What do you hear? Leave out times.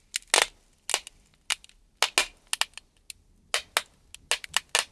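Hook-and-loop (Velcro) fastener crackling and ripping as Velcro-joined toy fruits are cut in half with a knife and pulled off a Velcro disc. There are about five loud crackling rips.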